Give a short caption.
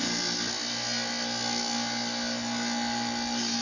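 Kobalt wet tile saw running, its blade grinding through a firebrick as the brick is pushed along the table. The sound steadies.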